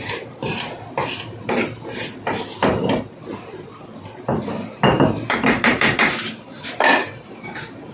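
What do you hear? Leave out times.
Kitchen utensils scraping and clinking against metal bowls and a cooking pot as ground spice paste is scraped into the pot.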